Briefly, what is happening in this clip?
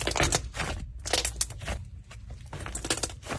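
Fingers squishing, pressing and poking textured slime, giving irregular sharp clicks, crackles and small pops.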